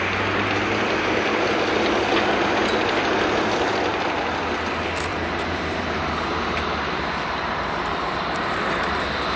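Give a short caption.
Boeing 787-8 Dreamliner's twin turbofan engines running at taxi power.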